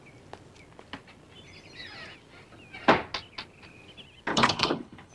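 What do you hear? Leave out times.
Small birds chirping and twittering in the background, broken by sharp knocks.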